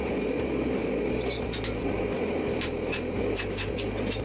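Propane forge burner running with a steady rush, with several light metallic clinks and taps from tongs and tools at the anvil.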